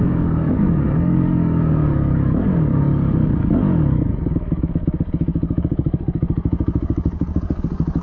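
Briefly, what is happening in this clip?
Yamaha WR250F's four-stroke single-cylinder engine being ridden hard, its pitch rising and falling over and over as the throttle is opened and closed through the gears.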